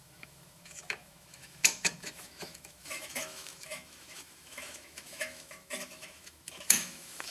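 Light metallic clicks and rattles of the parking brake cable being threaded into the lever and spring bracket of a 2012 Mazda 3's rear brake caliper, with sharper clicks about one and a half seconds in and near the end.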